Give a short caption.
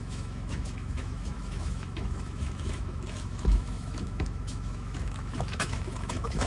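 Knocks, thumps and straw rustling as a straw-and-mycelium-filled pallet wall panel is handled and set in place.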